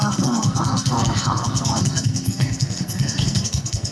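Audio playing from a computer's speakers: high, wavering voice-like calls over a steady low hum during the first two seconds, then quieter.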